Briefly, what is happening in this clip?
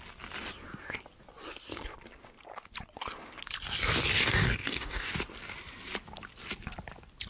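Close-up bites and chewing of crisp, burnt battered onion rings.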